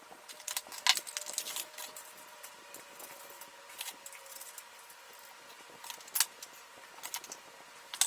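Scattered light metallic clicks and clinks, irregular, with a few louder ones, as small metal water-cooling fittings are handled and screwed into the ports of the loop's blocks.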